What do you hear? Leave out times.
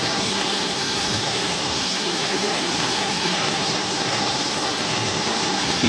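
Single-wall corrugated hose production line running: a steady mechanical hum and whir with a constant high whine and a few lower steady tones.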